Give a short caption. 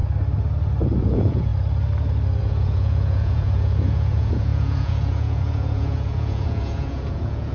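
Honda GL1800C Valkyrie's flat-six engine idling steadily.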